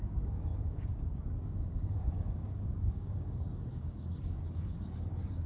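Outdoor ambience: faint, repeated bird chirps over a steady low rumble.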